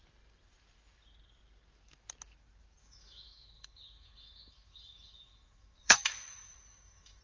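A single air rifle shot about five and a half seconds in: one sharp crack with a smaller second crack a fraction of a second after. Before it, birds chirp faintly and there are a couple of small clicks.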